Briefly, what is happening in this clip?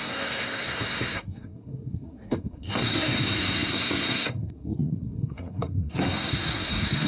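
Cordless Mosta drill-driver backing screws out of a robot vacuum's plastic base.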